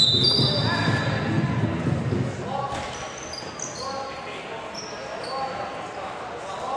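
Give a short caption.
Box lacrosse play in an echoing arena: shoes squeaking in short high chirps on the floor and a few sharp knocks of ball and sticks, under players' and spectators' shouting voices.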